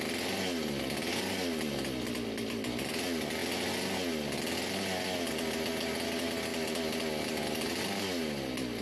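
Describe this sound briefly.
1961 Fox Kart's McCulloch MC-91 two-stroke single-cylinder engine running on its first start in about 40 years, its pitch repeatedly dropping and rising as the throttle is worked.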